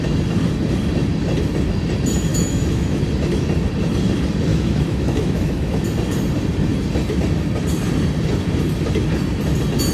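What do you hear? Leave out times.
Freight train's covered hopper cars rolling past at close range: a steady low rumble of steel wheels on rail.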